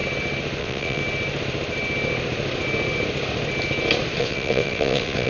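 A back-up alarm beeping steadily, one single-pitched beep about every second, over the low steady running of an engine. A few sharp knocks and clatters come around four to five seconds in.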